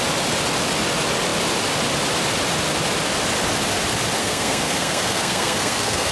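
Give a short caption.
Waterfall water falling and rushing, a steady, dense noise.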